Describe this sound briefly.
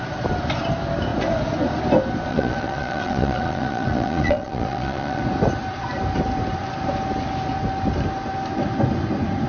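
Heavy mining machinery running: a continuous low rumble with irregular clanking and rattling, over a steady mechanical whine.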